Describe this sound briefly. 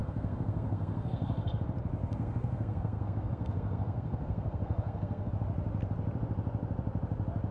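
Motorcycle engine idling steadily with a fast, even low pulse, among other motorcycles.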